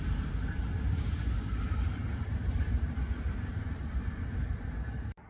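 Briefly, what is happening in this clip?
Diesel locomotives, GE units leading the train, rumbling loudly as they pull away.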